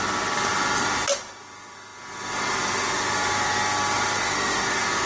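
Steady fan-like mechanical hum in a small room. One sharp click comes just over a second in, and the sound then drops out briefly before the hum returns.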